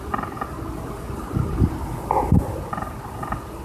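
Handling noise on a handheld phone's microphone: a few low thumps, the loudest about two and a half seconds in.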